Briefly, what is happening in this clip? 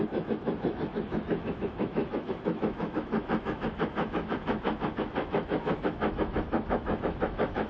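Taff Vale Railway Class 02 No. 85, an 0-6-2 tank steam locomotive, hauling a loaded goods train: a steady, even rhythm of exhaust beats from its chimney as it works under load.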